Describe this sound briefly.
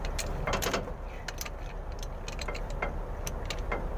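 Scattered metallic clicks and clinks of a pipe wrench being worked on a truck differential's pinion flange nut, with a few sharper knocks, over a steady background hum.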